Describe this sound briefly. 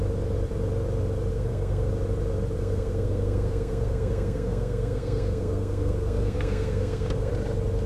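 Vehicle engine idling, heard from inside the cab: a steady low rumble.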